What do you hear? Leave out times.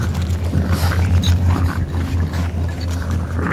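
Puppies at play, wrestling and making small dog sounds.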